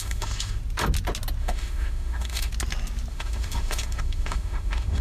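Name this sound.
candy wrapper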